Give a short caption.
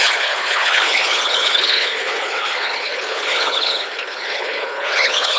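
Brushed electric motor of a 1/18-scale HPI Maverick ION MT RC monster truck whining as it drives, the pitch rising and falling with the throttle.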